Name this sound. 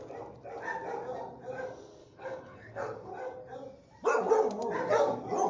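dog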